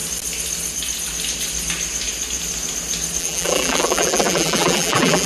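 Water splashing and dripping as a hand scoops it over a head, a quick patter of small splashes starting about three and a half seconds in, over a faint steady film-soundtrack hum.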